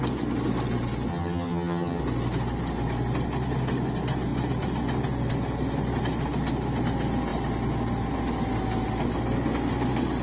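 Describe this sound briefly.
Kartar 3500 tracked combine harvester running steadily while harvesting rice in mud: a continuous diesel engine hum together with the whir of its cutting and threshing machinery, with a few faint higher whines coming and going.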